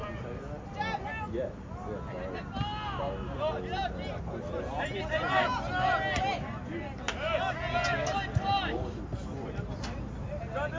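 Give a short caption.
Shouting voices carrying across an outdoor soccer field, many short calls over background crowd chatter.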